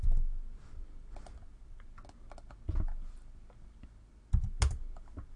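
Irregular keystrokes and clicks on a computer keyboard and mouse while entering a drawing command. A few heavier taps stand out, the loudest about four and a half seconds in.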